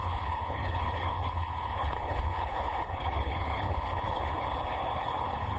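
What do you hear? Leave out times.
Off-road race vehicle's engine running steadily while driving on a dirt road, heard loud from inside the roll-caged cockpit.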